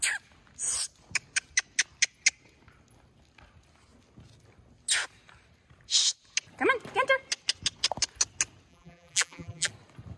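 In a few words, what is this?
tongue clicking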